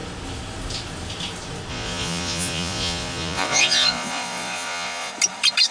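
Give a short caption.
Shower water running with a steady spraying hiss.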